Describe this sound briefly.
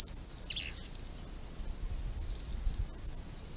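Chestnut-rumped Thornbills calling: a string of short, high, thin chirps that slide downward in pitch, often coming in quick twos and threes.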